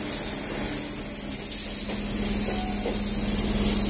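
Steady running noise of trains passing close on adjacent tracks, heard from the open door of a moving train: a WAP-4 electric locomotive and then its coaches rolling by. A steady low hum comes in about one and a half seconds in.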